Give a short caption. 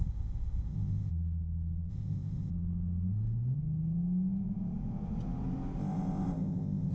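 Ford Mustang engine heard from inside the cabin, blipped up and down a few times, settling to a steady low speed.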